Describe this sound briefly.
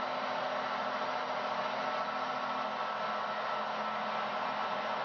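Hydraulic pump of a radio-controlled Liebherr 956 model excavator running, a steady whirring hiss with faint even tones.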